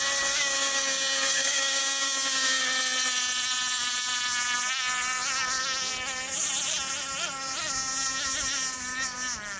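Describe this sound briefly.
Radio-controlled model race boats running at speed, their high-pitched engine whine wavering and shifting in pitch as the boats pass and turn.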